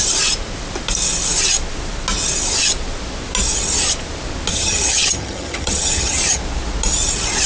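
Shun chef's knife edge being stroked along a whetstone in sharpening passes: about eight scraping hisses, roughly one a second, with short pauses between them.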